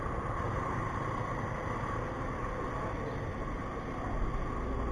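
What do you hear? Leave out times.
Motor scooter riding through traffic on a wet road: a steady run of engine and road noise.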